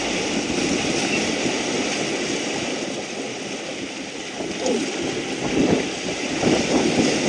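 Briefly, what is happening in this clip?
Waves washing against shoreline rocks with wind buffeting the microphone.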